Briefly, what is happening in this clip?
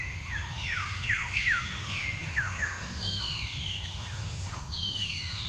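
Birds calling in the forest canopy: many faint, overlapping whistled notes, each sliding down in pitch, repeating over and over.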